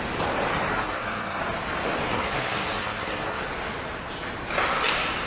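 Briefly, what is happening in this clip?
Ice hockey rink during play: a steady, echoing wash of skates scraping on the ice.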